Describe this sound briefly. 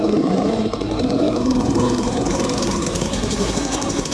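Enduro motorcycle engine under riding, its pitch rising and falling over and over as the throttle is opened and closed.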